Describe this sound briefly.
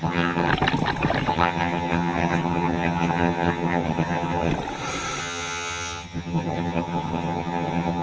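Scuba regulator breathing underwater.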